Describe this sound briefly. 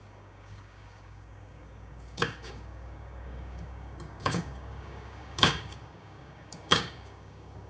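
Kitchen knife chopping green vegetable stalks on a thick wooden chopping board.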